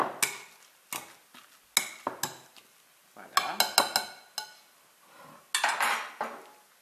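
Wire potato masher knocking and scraping against a glass mixing bowl while mashing boiled sweet potato, in irregular clinks with a quick cluster partway through and a sharper knock near the end.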